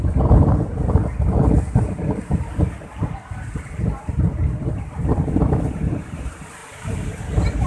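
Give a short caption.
Wind buffeting the microphone in loud, irregular gusts, with a crowd of people talking underneath.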